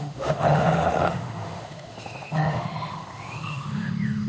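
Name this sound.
tiger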